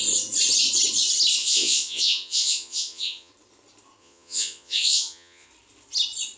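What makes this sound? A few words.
pencil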